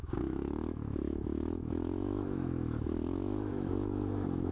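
2015 SSR 125cc pit bike's single-cylinder four-stroke engine running hard under throttle during a wheelie, its pitch rising and falling as the throttle is worked.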